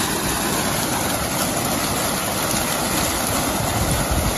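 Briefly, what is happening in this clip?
A fountain's foaming water jets splashing steadily into their basin, a constant rush of falling water.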